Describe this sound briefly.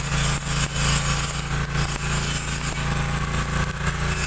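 Electric arc welding of a threaded steel socket onto a steel pipe, the arc running continuously over a steady low machine hum and a high steady whine.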